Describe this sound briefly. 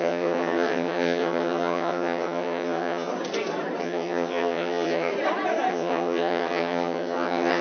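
Indistinct chatter of many people talking at once in a large meeting hall, with no single voice standing out.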